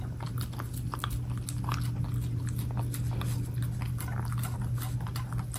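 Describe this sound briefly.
Small dog eating soft food from a stainless steel bowl: faint chewing and lapping with many small clicks, over a steady low hum.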